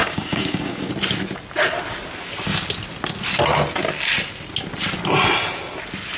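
Grated raw potato squeezed by hand in a metal sieve to press the water out, giving soft wet squelching with irregular small clicks and drips into the bowl below. One louder bump about halfway through.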